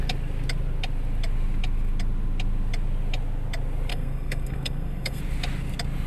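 A car's turn-signal indicator ticking evenly, about three ticks a second, over the low steady hum of the engine heard inside the cabin.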